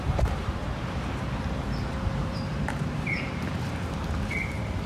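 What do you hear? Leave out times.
Outdoor street sound: scattered knocks and short high chirps.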